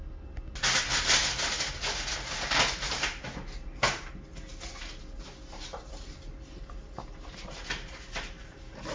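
Plastic comic book bags crinkling and rustling as bagged-and-boarded comics are picked up and handled. The crinkling starts about half a second in and is loudest for the next three seconds, then goes on as softer scattered crackles with a brief flurry near the end.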